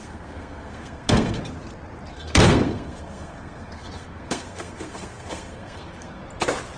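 A series of heavy slams over a steady low rumble: two loud ones about one and two seconds in, then lighter knocks.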